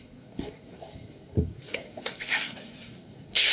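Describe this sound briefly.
A freshly sharpened chef's knife slicing through a sheet of paper held in the hand: a series of about fifteen short, crisp swishing cuts, a test of the edge's sharpness.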